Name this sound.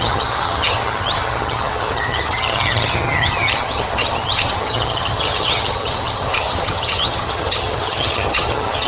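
woodpecker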